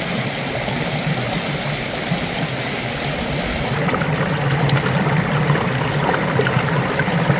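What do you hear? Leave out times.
Shallow stream rushing and gurgling over rocks, a steady watery noise.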